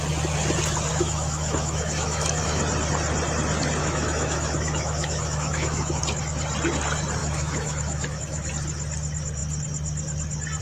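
Insects chirping in a steady, fast-pulsing high trill, over a low steady hum.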